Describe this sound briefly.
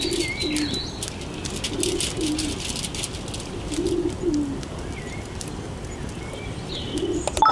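Doves cooing over and over in the background, with a few thin bird chirps.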